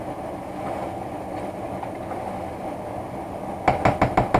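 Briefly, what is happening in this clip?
Fork stirring chicken and sauced penne pasta in a mixing bowl over a steady background noise.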